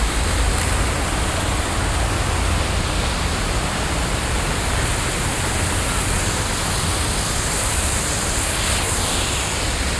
Parque de la Ciudadela, Passeig de Picasso, Barcelona, Spain - Parc de la Ciutadella Fountain
Recording of water made during World Listening Day.
18 July 2015, 12:43